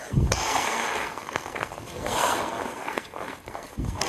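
Hockey skate blades carving and scraping on ice in three hissing strokes, about half a second in, around two and a half seconds and near the end, as the skater pushes off and pivots; a low thump comes at the start of the first and last strokes.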